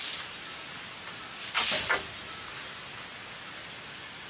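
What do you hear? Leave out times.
Wooden knocks as a log is handled onto wooden posts.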